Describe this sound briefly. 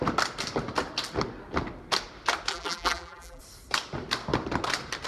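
Step team stepping: quick, rhythmic stomps, claps and hand slaps in tight unison.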